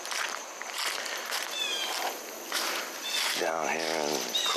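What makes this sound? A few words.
footsteps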